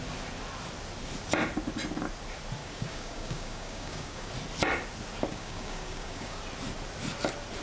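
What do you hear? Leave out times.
Chef's knife slicing a whole Korean radish into rounds, each cut ending in a short knock of the blade on a bamboo cutting board. There are about eight separate cuts at uneven intervals.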